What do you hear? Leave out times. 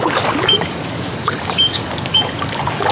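Kayak paddle strokes in calm water.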